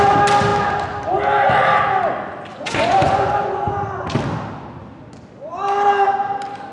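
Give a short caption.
Kendo fighters' kiai: four long, held shouts. Between them come sharp knocks of bamboo shinai striking and feet stamping on the wooden floor.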